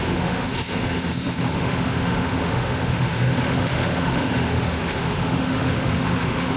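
Paintbrush stroking watercolour paper: a few short, light brushing sounds, the loudest about half a second in, over a steady low hum.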